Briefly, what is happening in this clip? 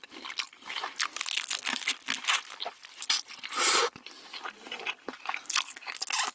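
Shell of a cooked flower crab cracked and pulled apart by hand.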